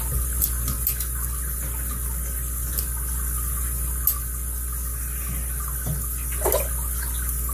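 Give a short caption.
Lock picking in an all-brass Yale seven-pin padlock: a pick scraping faintly against the pins, with a handful of sharp, widely spaced metallic clicks over a steady low hum.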